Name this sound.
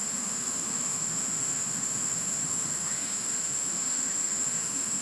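insects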